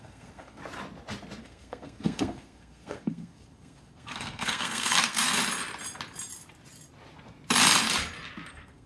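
Small metal wire hooks clinking and scraping against a wooden shoe-rack frame as they are fitted into its holes: a few light clicks, then two bursts of scraping about four and seven seconds in, the second shorter and louder.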